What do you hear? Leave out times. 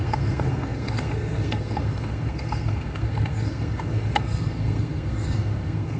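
Small plastic and metal clicks and rattles as ignition coil packs and their connectors are handled and pressed back onto the spark plugs of a Mercedes W210 engine, a few sharp clicks standing out.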